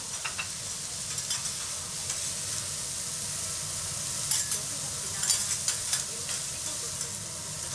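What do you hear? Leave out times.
Bean sprouts sizzling on a hot iron griddle while two metal spatulas toss and scrape them, steel clicking and scraping on the plate in repeated clusters over a steady hiss.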